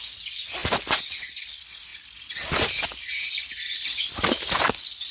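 Three short swishing rustles, about two seconds apart, from the angler's arm and fishing rod moving close to the camera, over a steady high hiss.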